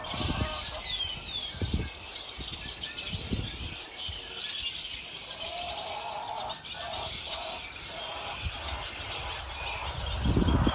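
Birds chirping and calling outdoors in short, high, gliding chirps, with gusts of wind buffeting the microphone; the wind gusts are loudest near the end.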